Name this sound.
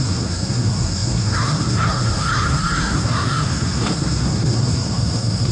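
crow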